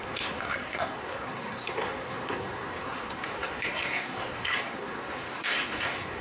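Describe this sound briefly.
An egg tapped and cracked against a glass mixing bowl and opened into milk.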